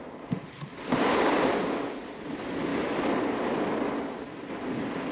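Sea surf breaking on a sandy beach, a noisy wash that swells up about half a second in and then rises and falls again in slower waves, with a short knock just before the first swell.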